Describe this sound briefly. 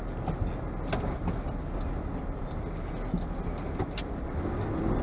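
Steady road noise inside a moving car's cabin, a low rumble of tyres and engine.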